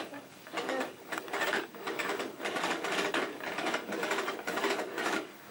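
Power cord being pulled out of a canister vacuum cleaner's retractable cord reel: a fast, uneven run of clicks and rattles that stops about half a second before the end.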